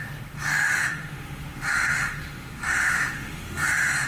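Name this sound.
crow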